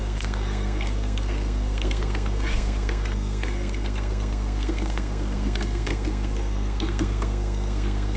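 Computer keyboard being typed on: scattered short key clicks in irregular runs, over a steady low hum.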